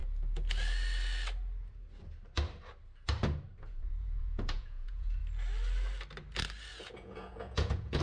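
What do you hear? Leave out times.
Cordless drill running in a series of spurts of varying length at the gear-shift housing of a Tofaş four-speed gearbox, with sharp metal clinks between the runs.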